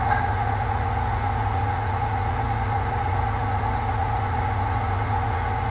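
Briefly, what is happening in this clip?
Steady low electrical hum with faint hiss, unchanging throughout, with no distinct sound event.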